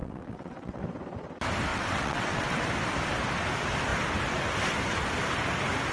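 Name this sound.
floodwater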